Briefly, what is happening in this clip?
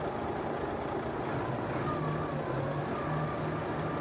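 Heavy forklift and truck machinery running steadily.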